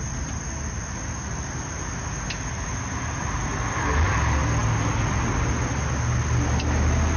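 A motor vehicle going past: a low rumble with a tyre-like hiss that swells about three and a half seconds in and eases off near the end, over a steady high-pitched tone.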